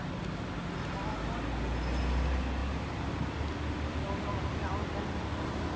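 Outdoor background noise with indistinct distant voices and a steady traffic-like hum. A low rumble swells for a second or so about one and a half seconds in.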